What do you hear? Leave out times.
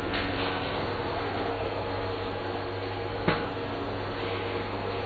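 Steady electrical hum with background hiss, and a couple of faint clicks early on.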